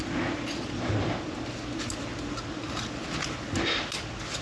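Light metallic clicks and ticks of a piston ring being fitted by hand into its groove on a piston, the sharpest click about four seconds in, over a faint steady low hum.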